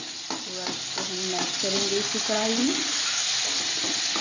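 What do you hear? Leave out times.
Mashed boiled potato and brinjal frying in mustard oil in a metal kadhai: a steady sizzle, with a metal spatula scraping and clicking against the pan as it is stirred.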